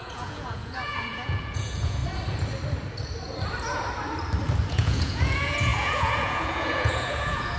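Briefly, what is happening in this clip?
Basketball game sounds on a hardwood court.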